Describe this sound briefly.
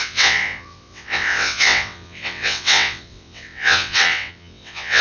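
A cat gnawing a plastic slipper.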